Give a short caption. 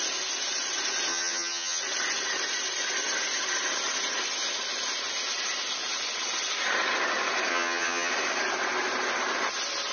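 Diesel-powered circular saw ripping a log lengthwise into planks: a loud, steady, high-pitched cutting noise over the running 24 hp diesel engine.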